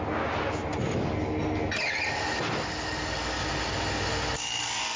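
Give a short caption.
Bench-mounted abrasive cut-off saw grinding through a steel bar. Clatter comes first.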